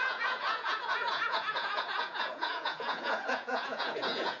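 A group of men laughing together, many voices overlapping in quick chuckles.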